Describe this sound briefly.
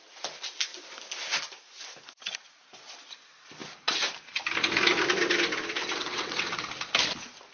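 A glass-and-lattice sliding door being handled: scattered clicks and knocks.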